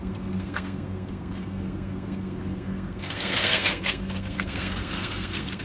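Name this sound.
aluminium foil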